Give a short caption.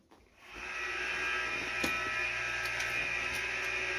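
Plastic and metal clicks and knocks as an HP desktop case and its parts are handled.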